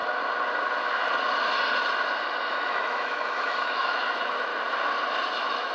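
Eurocopter EC135 T2+ helicopter's twin turboshaft engines and rotor running on the helipad before lift-off: a steady turbine whine with several even tones over a dense rushing noise, unchanging in pitch and level.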